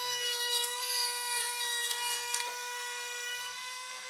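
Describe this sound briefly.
A few light hammer taps and a sharp knock.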